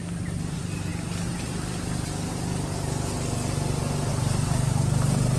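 A motor vehicle's engine running with a steady low hum, getting louder over the last couple of seconds as it comes closer.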